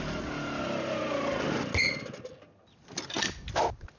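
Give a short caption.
Small motor scooter engine running and slowing, its pitch falling.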